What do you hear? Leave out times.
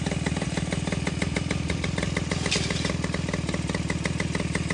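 Home-built single-cylinder engine of a motorized bicycle running steadily at idle, with a couple of short revs.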